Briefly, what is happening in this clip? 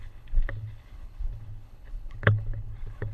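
Dirt bike ridden over rough ground: a low engine rumble under scattered sharp knocks and clatters.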